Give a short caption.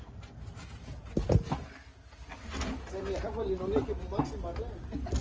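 Knocks and scraping as a person and camera are lowered on a rope down a timber-lined well shaft, brushing the wooden walls, over a low rumble.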